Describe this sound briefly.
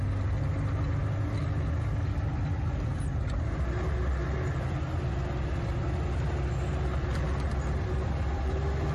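A 4×4 jeep's engine runs steadily under load, heard from inside the cab as it drives along a rough dirt track.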